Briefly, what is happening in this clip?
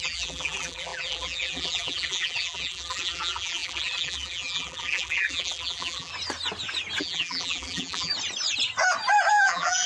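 A flock of young chickens calling as they feed: dense, overlapping high chirps and clucks.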